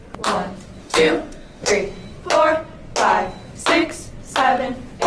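Hands clapping a steady beat, about eight claps roughly evenly spaced, keeping time for a drill count.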